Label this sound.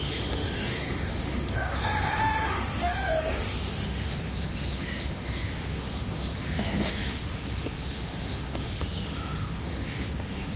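rooster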